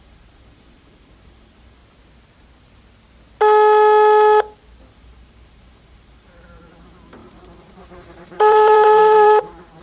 Propach, oven - cellphone and flie
flie at the window, while cellphone is ringing.
recorded july 1st, 2008.
project: "hasenbrot - a private sound diary"
Waldbröl, Germany